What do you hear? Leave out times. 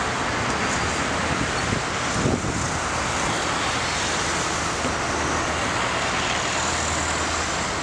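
Steady road traffic noise.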